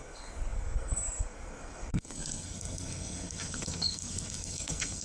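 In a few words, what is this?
wood fire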